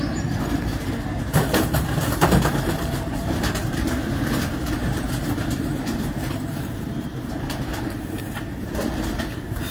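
Domestic pigeons cooing steadily, with a couple of sharp knocks about one and a half and two and a half seconds in.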